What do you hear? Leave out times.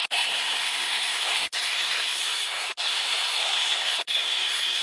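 Angle grinder cutting into a steel truck frame, a steady high-pitched whine with the cutting noise, broken off abruptly several times.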